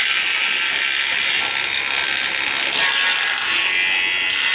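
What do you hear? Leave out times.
A steady machine whir, with light clatter of thin wooden strips being handled and gathered.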